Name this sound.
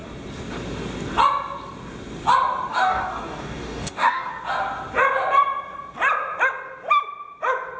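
dog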